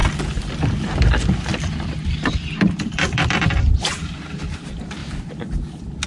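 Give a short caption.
Small waves lapping and slapping against a bass boat's hull under a low rumble, with irregular sharp clicks and knocks.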